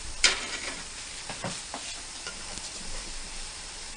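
Glass bowl set down on a dial kitchen scale: one light knock about half a second in, then a few faint clicks and handling sounds.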